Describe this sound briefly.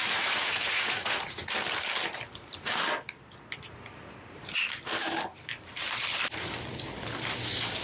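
Clear cellophane and plastic wrapping crinkling and rustling as a flower bouquet is unwrapped and handled, in irregular bursts.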